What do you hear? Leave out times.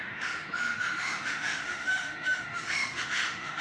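Chopped vegetables tumbling and rattling from a steel bowl into an aluminium karai.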